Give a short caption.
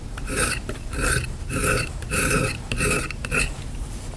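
A safety beveler skives the back side of a thin vegetable-tanned leather fin, thinning the leather.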